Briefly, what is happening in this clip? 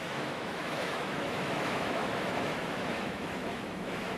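Open ocean.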